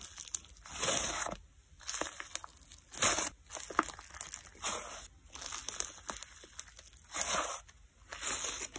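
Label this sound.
slime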